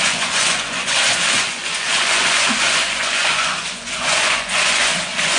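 Bubble wrap and clear plastic wrapping crinkling and rustling as a small item is unwrapped by hand, with two louder crackles in the second half.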